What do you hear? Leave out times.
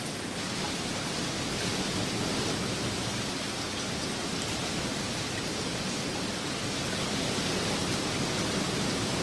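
Steady rain falling on a pool's surface and the surrounding foliage: a dense, even hiss that swells and eases slowly.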